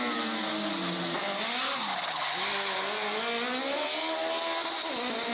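Open-wheel single-seater race car engine running hard as the car passes, its pitch dropping sharply twice early on, climbing steadily, then dropping again near the end as the driver brakes and accelerates through the course.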